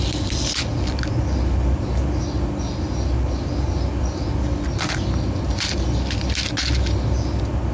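Plastic blister packs of fishing tackle being handled: a few short, sharp clicks and crinkles of the plastic packaging, over a steady low background hum.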